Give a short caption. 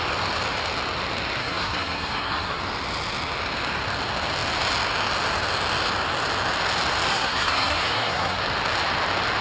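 RS-25 liquid-hydrogen/liquid-oxygen rocket engine firing steadily in mid-burn during a hot-fire test. It makes a continuous deep rushing noise that slowly swells and eases.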